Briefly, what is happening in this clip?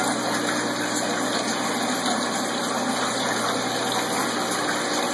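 Water steadily splashing and trickling into a saltwater stock-tank pond from its protein skimmer outlet and return plumbing, over a low, steady pump hum.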